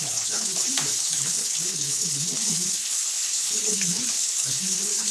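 Sausages, peppers and onions sizzling steadily on a plancha griddle, with a few light clicks as metal tongs turn the food.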